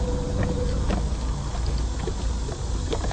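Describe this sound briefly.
Steady low rumble of wind and boat noise.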